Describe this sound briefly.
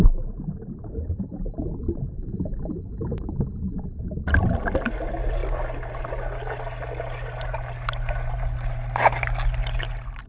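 Pool water splashing and gurgling around a GoPro in its waterproof housing, heard muffled as a dog plunges in.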